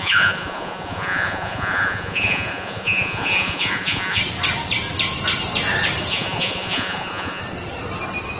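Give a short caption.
Wetland birdsong.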